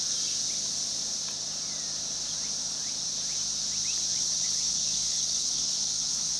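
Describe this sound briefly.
Brood X 17-year periodical cicadas singing in a dense chorus.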